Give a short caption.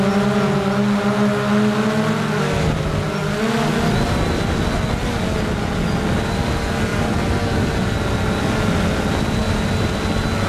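Storm X3 quadcopter's electric motors and propellers buzzing, recorded from the drone's onboard camera, their pitch wavering and shifting as it flies, over a steady rush of noise.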